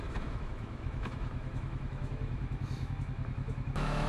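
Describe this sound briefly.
Kawasaki Ninja 650's parallel-twin engine running as the motorcycle is ridden, its pitch climbing as it accelerates and dropping back several times as it shifts and slows.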